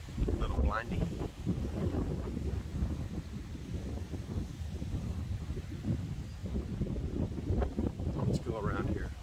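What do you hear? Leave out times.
Sea breeze buffeting the microphone: a continuous, gusty low rumble.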